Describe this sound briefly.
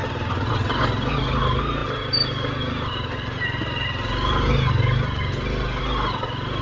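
Single-cylinder motorcycle engine running under load on a rough off-road track, its revs rising and falling, with scattered knocks and rattles from the bike over the bumps.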